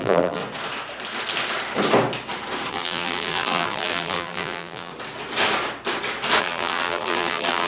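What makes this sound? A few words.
plastic bag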